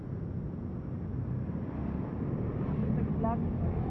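City street traffic: engines of cars at an intersection making a steady low rumble that grows louder toward the end, with a short voice just before the end.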